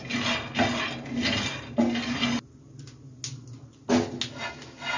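Raw peanuts dry-roasting in a nonstick frying pan, stirred with a wooden spatula: the nuts rattle and the spatula scrapes across the pan in repeated strokes. There is a quieter pause about two and a half seconds in before the stirring resumes.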